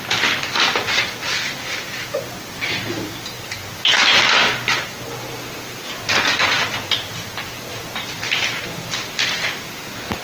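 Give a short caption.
Pug and Old English Sheepdog puppies play-fighting on a tile floor: a run of short scuffling noises.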